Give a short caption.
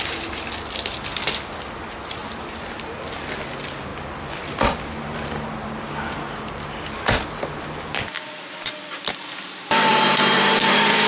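A hoe digging into stony soil, with sharp knocks and scrapes of the blade as it works loose a hazel sucker's roots.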